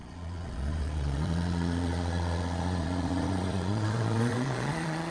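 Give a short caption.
Pickup truck doing a burnout on wet pavement.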